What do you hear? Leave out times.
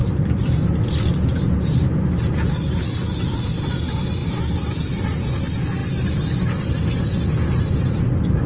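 Tabletop water fountain running: water trickling and splashing into a pebble-filled bowl, a steady hiss that drops away briefly several times.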